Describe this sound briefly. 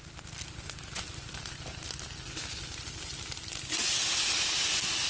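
Chopped duck pieces frying in a hot wok of chili-spice paste.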